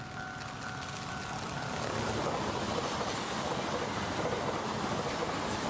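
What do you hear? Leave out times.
JR East E655 series electric train passing at speed.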